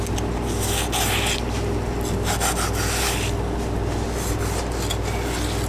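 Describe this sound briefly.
Long knife scraping along a cutting board as it slices raw bluefin tuna, separating the skin from a fatty belly block in repeated wet strokes.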